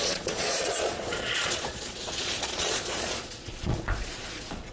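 Clear plastic shrink-wrap rustling and crinkling in irregular bursts as it is pulled off a cardboard kit box, then a single dull thump just before four seconds in.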